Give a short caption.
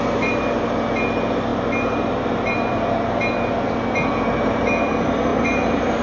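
NJ Transit bilevel passenger train rolling past on the near track, with steady wheel-and-rail rumble.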